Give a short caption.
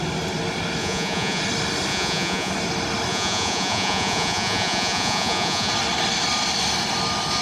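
Airbus A320neo's jet engines running at taxi power: a steady whine over a low rumble, growing gradually louder as the airliner taxis closer.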